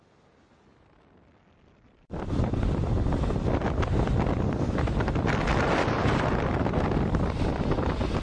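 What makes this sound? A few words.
wind noise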